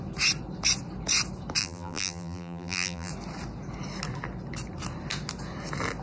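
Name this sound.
marker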